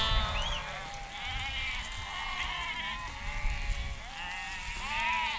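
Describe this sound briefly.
A flock of sheep bleating, many voices overlapping and calling one after another.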